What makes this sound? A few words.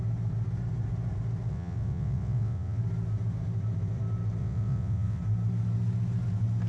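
car exhaust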